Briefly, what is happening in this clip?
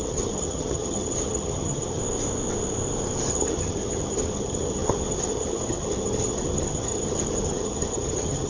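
A steady, high-pitched insect chirring in the background.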